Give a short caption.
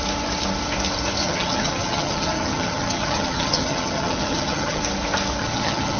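Breaded pork chop deep-frying in hot oil in an electric deep fryer: steady sizzling and bubbling with small crackles.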